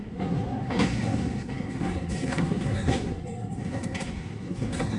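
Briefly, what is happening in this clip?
Steel sheets clanking and knocking against each other over the steady running of workshop machinery.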